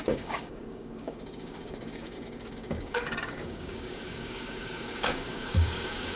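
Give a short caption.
Raw beef burger patties starting to sizzle in a hot cast-iron skillet.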